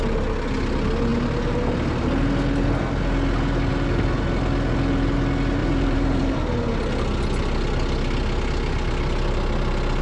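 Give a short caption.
Kubota M6060 tractor's four-cylinder diesel engine running steadily while the tractor is driven.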